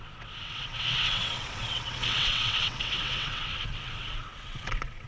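Skis hissing and scraping over the snow, swelling louder in the middle, with wind rumbling on the microphone and a few sharp clicks near the end.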